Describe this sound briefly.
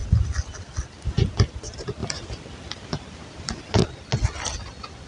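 Stones and dry leaves handled by hand: scattered sharp clicks and knocks with brief rustling in between, at irregular intervals.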